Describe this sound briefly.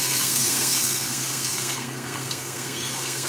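Dishes and cutlery clattering in many separate clinks.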